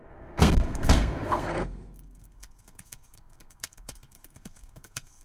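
A loud, sudden burst of rushing noise about half a second in, lasting about a second and a half, followed by quick, irregular clicking of laptop keys.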